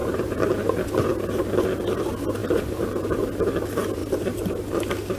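A plastic draw ball being twisted open by hand and a paper slip pulled out and unrolled: faint, continuous rustling with small clicks and taps, over a low steady hum.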